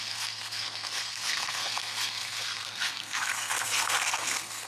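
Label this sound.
wind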